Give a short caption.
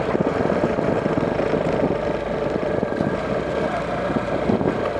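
Motorcycle engine running steadily while riding at an even speed, with wind and road noise.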